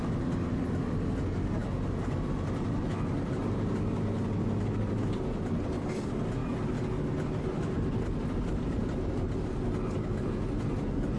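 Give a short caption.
Steady engine and tyre noise of a vehicle driving along a road, heard from inside the cabin as a continuous low rumble.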